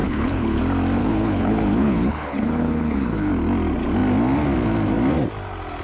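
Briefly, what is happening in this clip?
Enduro dirt bike engine running under load on a rough trail, its pitch rising and falling with the throttle.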